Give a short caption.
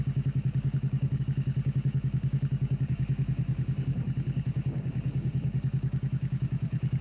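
Honda CB500F's parallel-twin engine breathing through a Mivv GP exhaust with the dB killer removed.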